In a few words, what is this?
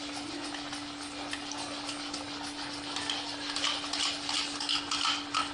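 spoon stirring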